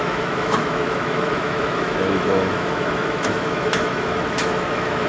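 LeBlond Regal 15C gear-head engine lathe running with a steady mechanical hum, broken by several sharp clicks as levers on the carriage apron are worked, three of them in quick succession past the middle.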